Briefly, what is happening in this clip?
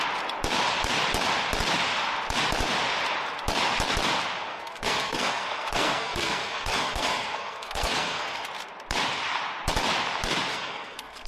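Several .303 British Lee Enfield bolt-action rifles in rapid fire, shots coming out of step and overlapping, each trailing off in an echo.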